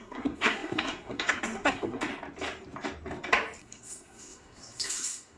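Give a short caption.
Rapid clicking and rattling of hands working an instant water heater: its braided metal shower hose clinking and its plastic front cover being unclipped and lifted off.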